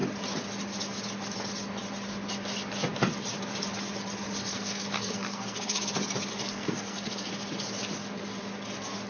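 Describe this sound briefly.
Small stiff brush scrubbing a wheel rim coated in a baking soda and lemon juice paste: continuous scratchy rubbing of bristles on metal, with short breaks as the brush is re-dipped.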